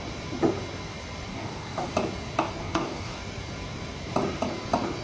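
Light knocks of kitchen utensils against metal cookware: one just under a second in, then a quick run of four, then three more near the end.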